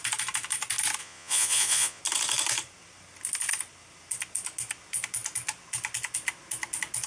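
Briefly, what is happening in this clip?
1STPLAYER STEAMPUNK mechanical keyboard with clicky white switches being typed on: each keystroke a click with the key bottoming and topping out, higher-pitched and milder than blue switches, the O-ring-damped W, A, S and D keys quieter than the rest.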